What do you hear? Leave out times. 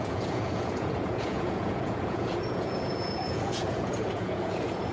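Interior sound of an MTR Island Line M-Train metro car running through a tunnel: a steady rumble of wheels and motors that slowly gets quieter as the train slows for a station.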